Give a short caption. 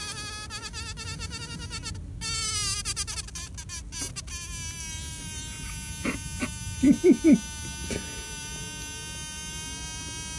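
Bumblebee buzzing.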